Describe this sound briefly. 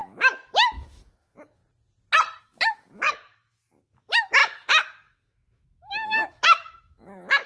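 Boston terrier puppy barking in many short, high-pitched yaps that come in quick clusters.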